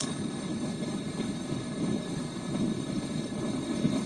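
A single sharp click about a quarter second in, a fingertip tapping a tablet's touchscreen to start a camera exposure, over a faint low steady hum.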